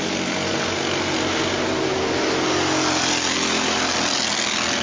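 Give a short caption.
Racing kart engines of a pack of karts on track, a high-pitched buzz whose pitch rises and falls as the drivers accelerate and lift through the corners. It swells a few times as karts pass close.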